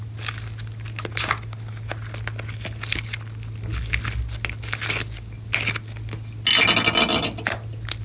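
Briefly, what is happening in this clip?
Fluffy slime being squeezed, stretched and kneaded by hand, giving off scattered sticky crackles and pops.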